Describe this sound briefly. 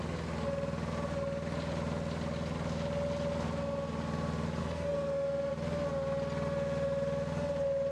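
Engine of a small Dando tracked drilling rig running steadily as the rig crawls through mud. A steady high whine sits over the engine's low drone and dips briefly in pitch now and then.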